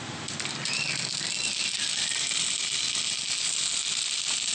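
Shredded chicken and capsicum sizzling and crackling in a hot non-stick frying pan as frozen sauce is spooned in and stirred. A few clicks come just before the sizzle sets in, about a second in.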